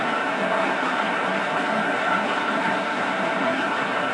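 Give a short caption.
Barber-Colman 16-16 gear hobber running under power through its automatic cycle, a steady mechanical running sound with a constant high tone as the feed screw turns.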